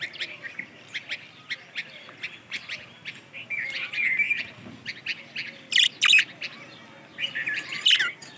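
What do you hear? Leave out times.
Budgerigars chattering and warbling: a continuous twittering broken by many short, sharp, loud chirps.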